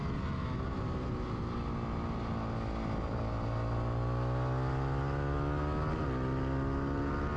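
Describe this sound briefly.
Honda XR250 Tornado supermoto's single-cylinder four-stroke engine under hard riding on a track. The revs fall away into corners and climb again on the exits several times, with wind noise over an onboard microphone.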